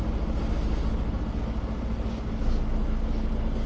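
Mercedes city bus heard from inside, under way: a steady low engine drone with road rumble.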